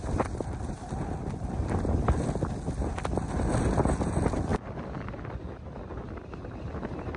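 Blizzard wind buffeting the microphone in strong gusts, a heavy low rumble. About four and a half seconds in it drops abruptly to a quieter, steadier wind rumble.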